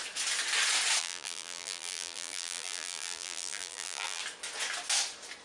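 Parchment paper rustling and crinkling against a PVC pipe as a rubber band is stretched and wound around it, with several short sharp clicks, the loudest about four and a half seconds in.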